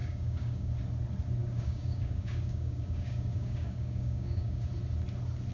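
Steady low hum of room tone, with a few faint brief sounds scattered through it.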